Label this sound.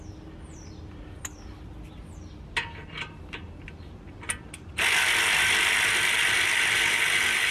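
cordless ratchet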